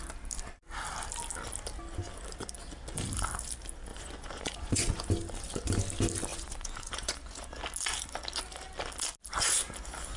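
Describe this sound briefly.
Close-miked eating sounds: chewing with many irregular sharp crunches and clicks as Maggi instant noodles are eaten by hand.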